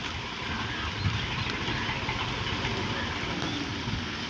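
Diesel tractor engine running steadily at idle, under a steady outdoor hiss.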